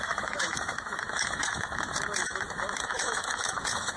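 Footsteps and legs brushing through long dry grass, heard as a run of irregular crackling clicks, with faint voices further off.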